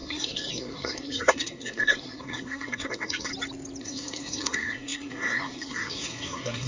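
Many small birds chirping, with a short rapid trill about three seconds in. Two sharp clicks come a second or two in, over a steady low hum.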